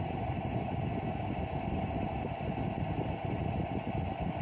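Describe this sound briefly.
Steady mechanical hum of running machinery or fans, even and unchanging.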